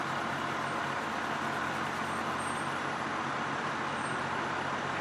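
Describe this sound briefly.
Idling diesel engines of fire trucks running steadily, a constant low hum under an even wash of engine and pump noise.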